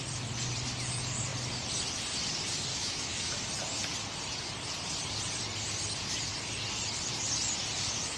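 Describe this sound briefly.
A large flock of birds perched in conifer treetops, calling all at once in a dense, unbroken chatter of many short high calls.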